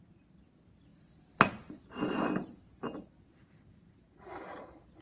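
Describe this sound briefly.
Objects handled and set down on a hard surface.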